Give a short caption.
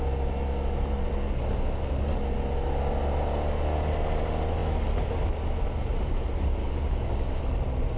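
Motorcycle engine running while riding, with a steady low rumble.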